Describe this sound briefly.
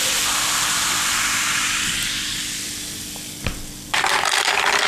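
Cola fizzing with a steady high hiss as it is poured into a glass, with a few light clicks.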